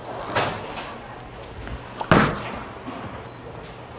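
A bowling ball lands on the wooden lane at release with a single sharp, loud thud a little over two seconds in, followed by a faint rumble as it rolls away.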